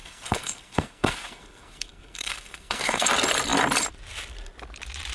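Three sharp metallic knocks about half a second in as a dog-proof raccoon trap's stake is worked into the ground, then a little over a second of dense rattling and crunching, the loudest part.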